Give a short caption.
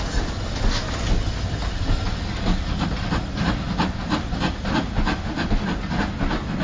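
Two BR Standard Class 5 steam locomotives working hard as they accelerate a train, with hissing steam and a run of sharp exhaust beats. The coaches follow, rolling by with their wheels clattering over the rail joints and pointwork.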